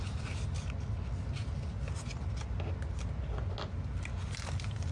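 Clear plastic clamshell case being pried open and handled: scattered small plastic clicks and rustles, with a sharper click near the end, over a low steady hum.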